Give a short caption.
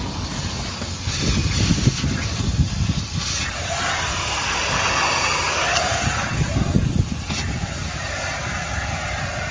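Vacuum cleaner running steadily with a loud rushing hiss as it sucks at the van's interior.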